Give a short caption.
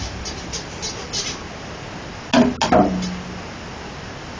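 A child hitting a toy drum set.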